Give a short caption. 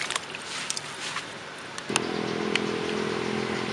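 Water soaking into the soil of a grow bag, with faint trickling and small pops.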